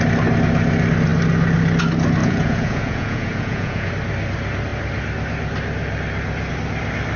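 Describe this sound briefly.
Compact tractor engine running steadily.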